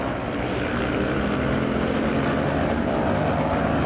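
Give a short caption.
Several road-racing motorcycle engines at high revs as the bikes race past, their overlapping engine notes rising and falling in pitch through the gear changes.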